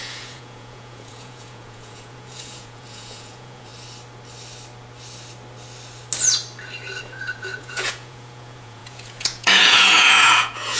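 A person gulping an energy drink straight from a punctured can, with soft repeated swallowing sounds and a sudden short slurp about six and a half seconds in. Near the end come two loud, heavy gasping breaths as she comes up for air.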